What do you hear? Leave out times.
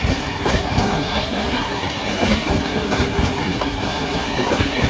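Electric locomotive and passenger coaches passing close by. A steady droning tone grows louder as the train comes up.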